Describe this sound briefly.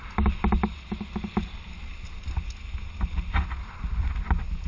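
Mountain bike running down a dirt trail, heard from a camera mounted on the bike: a low rumble of wind and tyres on dirt with rattling knocks from the jolts.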